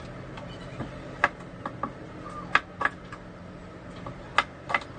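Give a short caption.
Chef's knife slicing king oyster mushrooms on a cutting board: about nine sharp, irregularly spaced taps of the blade striking the board. A low steady hum runs underneath.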